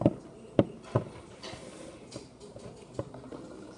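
Plastic toy pony figure tapped along a wooden tabletop as it is walked: three sharp knocks in the first second or so, then a faint tick near the end.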